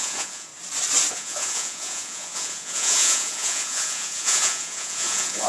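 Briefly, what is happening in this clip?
Bubble wrap and tissue paper rustling and crinkling as a wrapped canvas is pulled out and handled.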